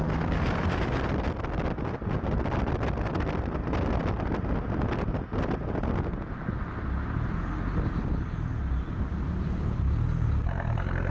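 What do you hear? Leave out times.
Ford Aspire's four-cylinder TDCi turbodiesel heard at the tailpipe of its partial free-flow exhaust while the car is driven.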